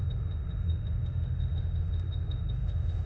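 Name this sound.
chirping animal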